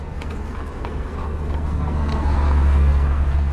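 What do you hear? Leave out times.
A horse's hooves clip-clopping on asphalt at a steady walk as it pulls a carriage.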